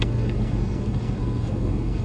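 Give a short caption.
Steady low hum inside a parked car.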